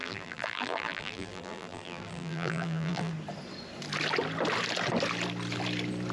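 Water splashing and sloshing around a fishing kayak in two short spells, about half a second in and about four seconds in. A steady low hum comes in about two seconds in and keeps going.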